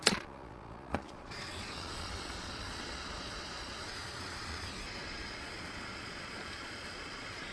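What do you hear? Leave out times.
Hot-staple plastic welder work on a cracked plastic bumper.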